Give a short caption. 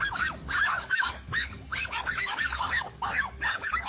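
Several dogs barking and yapping at once in a continuous frenzy, many short overlapping barks with no pause.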